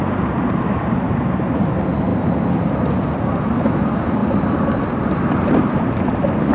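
Steady road noise from heavy traffic on a nearby interstate highway.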